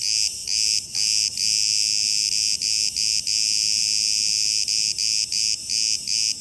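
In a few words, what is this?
cicada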